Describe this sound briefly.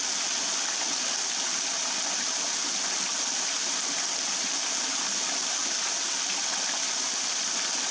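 Small waterfall pouring off a rock overhang in thin strands and drops, splashing steadily onto a shallow puddle and wet ground below, an even hissing patter with no change.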